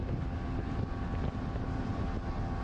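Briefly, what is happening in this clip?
A fishing boat's outboard motor running under way, with heavy wind buffeting on the microphone.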